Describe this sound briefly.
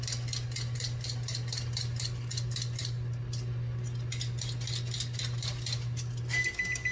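Quick, rhythmic scraping strokes of a potato peeler on a potato, with two short pauses, over a steady low hum.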